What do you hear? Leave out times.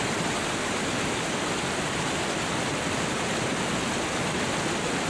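Waterfall rushing steadily: an even, unbroken hiss of falling water with no change in level.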